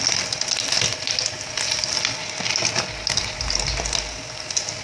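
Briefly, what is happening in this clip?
Beaten egg frying in hot oil in a pan for a rolled omelette, with a steady sizzle full of small crackles.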